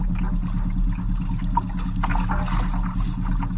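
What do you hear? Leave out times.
Small outboard motor running steadily at low speed on an aluminum fishing boat, with irregular splashes and knocks of water against the hull.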